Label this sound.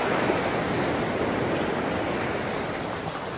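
ocean waves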